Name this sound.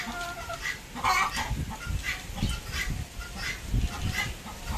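chicken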